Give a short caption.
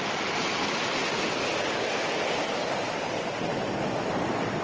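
River water rushing and splashing over rocks in shallow rapids, a steady loud rush.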